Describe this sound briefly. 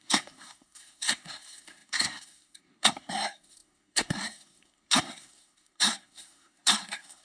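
A long-handled hand tool chopping into packed snow, hacking out the inside of an igloo mound.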